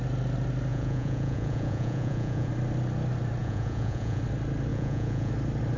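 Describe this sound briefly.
ATV engine running steadily at trail-riding speed, a constant loud drone that barely changes in pitch.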